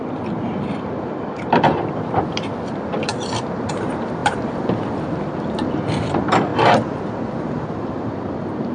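Tableware clinking and knocking at a meal: a scattering of short taps, with the loudest cluster about seven seconds in.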